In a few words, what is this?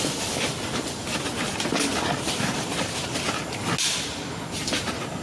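cracks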